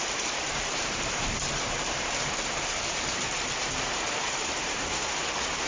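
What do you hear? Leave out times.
Steady rain falling, a constant hiss with many individual drops ticking sharply on a surface close by.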